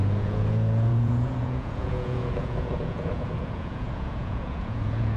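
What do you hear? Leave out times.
Road traffic at a city intersection.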